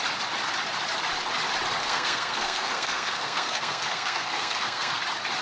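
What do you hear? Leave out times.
Powerlooms running together.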